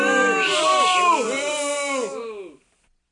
Crowd Booing 3
audience, crowd-boo, people